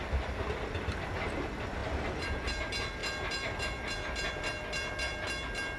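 Passenger cars of a steam-hauled train rolling away along the track, wheels clacking over the rails. About two seconds in, a rapid even pulsing, about four a second, with a high steady ringing over it, sets in and runs on.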